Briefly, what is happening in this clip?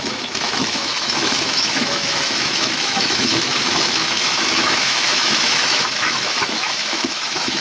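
Aerial fireworks crackling.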